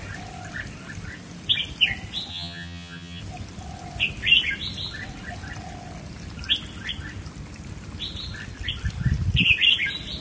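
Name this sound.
bulbul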